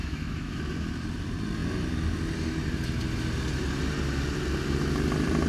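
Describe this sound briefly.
Sport motorcycle engine pulling away.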